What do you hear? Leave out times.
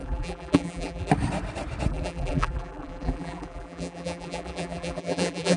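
Knife slicing onions on a wooden cutting board.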